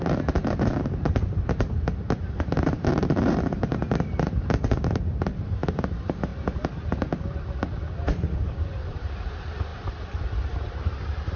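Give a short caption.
Aerial fireworks display.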